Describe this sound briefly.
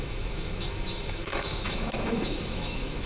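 Pen and paper being handled: a few faint clicks and light taps.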